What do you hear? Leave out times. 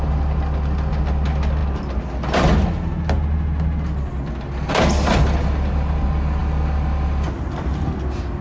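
Natural-gas automated side-loader garbage truck driving past up close, its engine running with a whine that rises and falls in pitch and grows loudest as it passes. After an abrupt cut, the truck idles at the curb while its automated arm handles a green waste cart, with three sharp knocks.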